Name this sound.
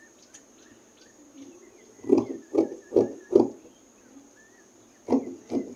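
scissors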